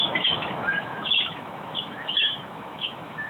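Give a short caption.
Songbirds chirping in trees.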